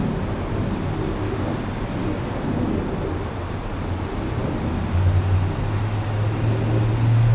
A field recording from the center of Nancy Holt's sculpture 'Rock Rings' situated on the south end of the campus of Western Washington University.
(Unfortunately, due to shadowing on G-Maps' satellite view the sculpture is not visible)
The sculpture is composed of two concentric walls made of rock and mortar, roofless with round 'windows' to the outside.
The simplicity and lack of symbols or overt meaning cause 'Rock Rings' to suggest a ruined dwelling or temple.
Like many other works of earth art, when 'Rock Rings' was originally creates it was situated in a relatively secluded area. As campus has grown, and the area has become more busy, anthropogenic noise has come to dominate the soundscape.
Situated very close to 'Rock Rings' is another notable work of Land Art Robert Morris' 'Steamwork for Western Washington University'.
More information about Rock Rings:
WA, USA